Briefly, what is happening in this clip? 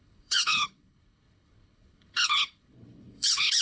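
Rubber squeaky-toy squeaks, high and chirping, in three groups.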